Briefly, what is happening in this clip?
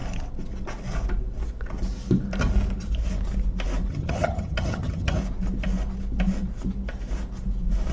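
Large threaded circular mains connector being screwed by hand onto its panel socket: repeated rubbing and scraping of the coupling ring, with many small clicks.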